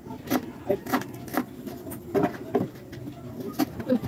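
Kitchen knife slicing red onion on a plastic cutting board: light, irregular taps of the blade striking the board, about two a second, the sharpest near the end.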